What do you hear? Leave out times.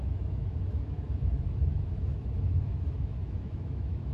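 MTR Kwun Tong Line C-train heard from inside a passenger car while running, with a steady low rumble from the wheels and track.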